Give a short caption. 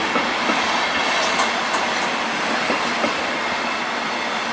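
Electric-hauled passenger train coaches rolling past at low speed, wheels clicking over rail joints and points. The sound fades as the train moves away.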